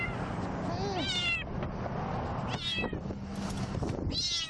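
A three-month-old kitten meowing four times, high-pitched, over a steady background hum; the kitten sounds unhappy at being caught.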